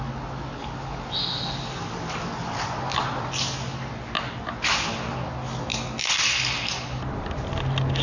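Footsteps on a debris-strewn concrete floor, a handful of sharp, irregular clicks and crackles, the loudest about six seconds in, over a faint steady low hum.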